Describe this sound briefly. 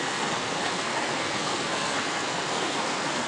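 Steady rush of a creek cascading over rocks.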